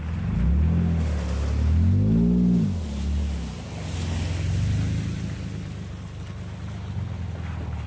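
Pickup truck engine revving up and back down twice over a steady rumble, the second rev higher and louder, with wind noise on the microphone.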